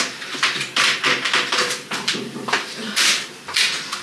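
Irregular knocks, clicks and rustles from shoes and a small shoe rack being handled and shifted about, with a louder scraping rush about three seconds in and a sharp click near the end.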